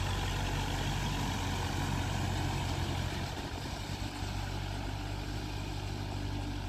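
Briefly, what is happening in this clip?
Kubota MU4501 tractor's four-cylinder diesel engine running steadily under load as it drags cage wheels through a flooded rice paddy.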